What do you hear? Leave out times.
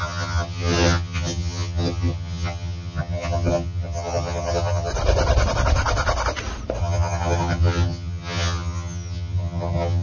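Pencil scratching on sketchbook paper in repeated short shading strokes, faint.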